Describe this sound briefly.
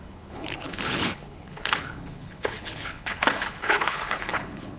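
Objects being handled and moved about: an irregular string of short rustles and knocks.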